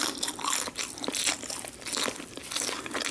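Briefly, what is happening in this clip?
Biting and chewing crispy garlic fried chicken close to the microphone: a dense run of sharp crunches as the crisp coating breaks.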